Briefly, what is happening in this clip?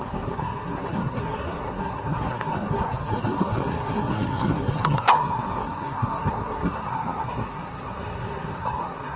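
Wind buffeting the microphone of a camera riding on a moving bicycle, a steady low rumble mixed with road noise.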